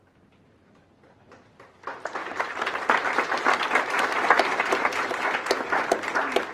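Audience applauding, the clapping starting about two seconds in and continuing strongly.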